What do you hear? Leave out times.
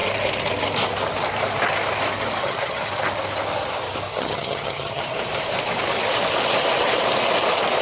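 Lego Powered Up passenger train running on plastic Lego track: a steady motor whir and wheel rattle, with scattered small clicks.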